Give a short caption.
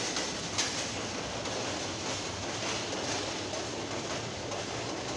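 Pakistan Railways Rehman Baba Express passenger train running along the line, heard from beside the carriage: a steady rumble of wheels on rails with the clickety-clack of wheels passing over rail joints.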